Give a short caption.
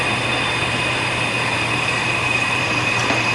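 Steady machine drone: a low hum and a high whine with an even noisy hiss, unchanging throughout.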